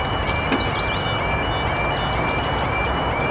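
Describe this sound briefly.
A railway level crossing's audible warning alarm sounds its two-tone yodel, repeating steadily as the barriers lower.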